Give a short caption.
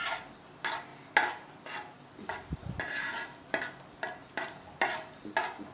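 Steel ladle stirring cashews and raisins roasting in ghee in a nonstick kadai, with irregular clinks and scrapes against the pan and frying sizzle beneath.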